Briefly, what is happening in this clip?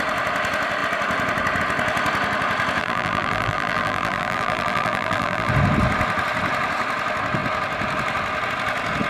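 Single-cylinder diesel engine of a two-wheel walking tractor chugging steadily under load as its steel cage wheels churn through a flooded rice paddy, slowly growing fainter as it moves off.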